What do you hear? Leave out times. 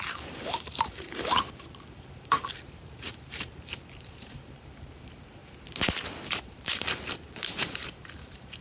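Glossy glitter slime being handled: scooped out of its jar, pressed and stretched by hand, giving bursts of sticky crackling clicks with quieter stretches between.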